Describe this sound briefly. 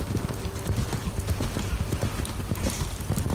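Hoofbeats of a horse cantering on sand arena footing: a continuous, even run of dull thuds.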